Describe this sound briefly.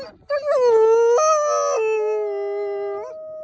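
Wolves howling.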